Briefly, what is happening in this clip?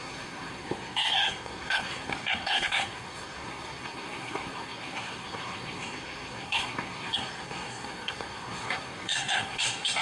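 Squeaky, honking noise made by a dog.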